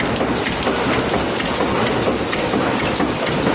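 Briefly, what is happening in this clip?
Taiwan-made nut former (a cold-forging nut-making machine) running in production, giving a loud, steady, dense metallic clatter that doesn't let up.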